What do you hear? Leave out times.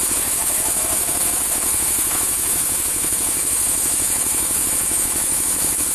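Engine-driven band sawmill cutting a large teak log. The engine runs at a steady, fast, even chug, with a steady high hiss on top.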